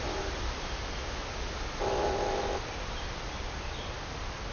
Fen Covert, UK - Ancient wetland wood in a gale; inside and outside a creaky tree
A snippet from several days of gales. Fen covert is a very atmospheric old wetland wood, left untouched for decades. The birches and alders have fallen, slanted, grown and died into fantastic mossy shapes and sculptures. A dead tree, cracked but still upright leans on another. They move together in the wind. The creak is faintly audible to the ear amongst the hiss and swell of leaves and branches, but very loud and close to the contact mic placed in the trunk. This track is a mix of the outer and inner sounds in sync.